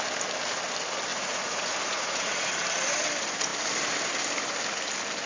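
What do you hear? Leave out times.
Steady rain falling on wet ground.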